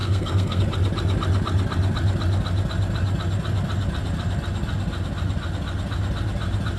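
Reproduction 1880s-style steam engine (3-inch bore, 4-inch stroke) on a vertical boiler, running steadily: a low hum under a quick, even ticking. The owner calls it a very quiet running engine.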